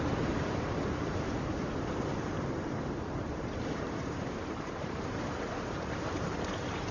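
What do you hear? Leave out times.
Sea surf washing onto a sandy beach, mixed with wind rumbling on the microphone.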